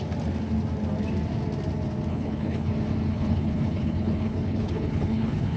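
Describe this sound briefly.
Scania N230UB OmniCity single-decker bus heard from inside the cabin while under way: the steady low drone of its diesel engine with road noise and a faint whine that drifts slowly in pitch. A few light clicks and rattles sound over it.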